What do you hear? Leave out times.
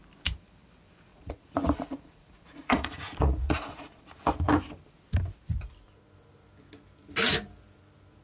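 Plastic parts of a Lego Power Functions Medium Motor being handled and fitted together.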